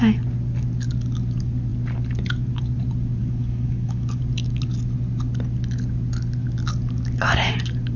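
Soft, scattered small clicks over a steady low hum, close to the microphone.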